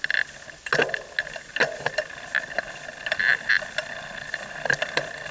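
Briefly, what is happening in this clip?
Muffled, irregular knocks and rattles of a mountain bike and its mounted camera jolting over a rough dirt trail, with a faint steady hum behind them.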